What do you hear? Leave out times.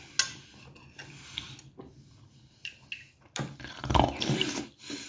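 A man eating close to the microphone: wet mouth noises as he takes soupy food off a spoon and chews.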